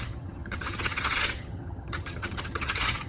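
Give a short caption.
Plastic 3x3 speed cube being turned fast through a T-perm algorithm: rapid clicking and clacking of the layers, in several quick bursts with short pauses between.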